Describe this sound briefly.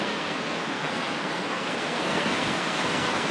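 Steady wash of surf on a sandy shore, swelling and easing slightly.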